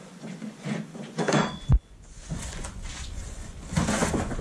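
A single sharp knock about two seconds in, after a short scrape, then low rustling and scuffing noises.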